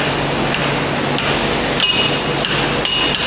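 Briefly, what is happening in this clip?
Small screw oil press (expeller) running with a steady mechanical din and a low hum.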